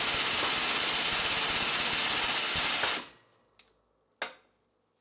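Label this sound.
metal cutting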